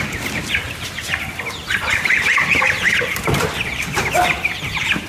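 A brood of young chicks peeping: many short, high cheeps overlapping without pause, busiest around the middle. A light knock about three and a half seconds in.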